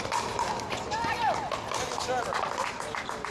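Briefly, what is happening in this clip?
Pickleball paddles hitting a hard plastic ball again and again, as sharp clicks, both on this court and on neighbouring courts, over the voices of players and spectators talking.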